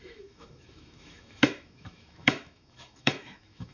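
Three sharp clicks a little under a second apart, then a fainter one near the end: a knife cutting through soft boiled potato and striking the plate beneath.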